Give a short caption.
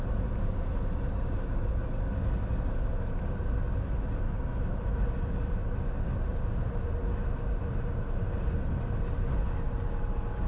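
Volvo semi-truck on the road.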